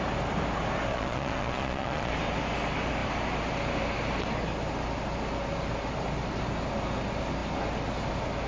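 Steady rumble of long-distance diesel coaches idling at their bays, with no single event standing out.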